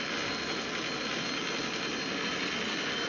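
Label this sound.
crossing bell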